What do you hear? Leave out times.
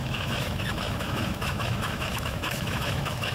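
Mule's hooves crunching on gravel at a walk: a steady run of irregular footfalls and gravel scrunches, over a low steady rumble.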